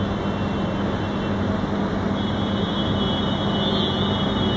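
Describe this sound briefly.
Steady low hum over a constant rumble of background noise, with faint high chirping now and then.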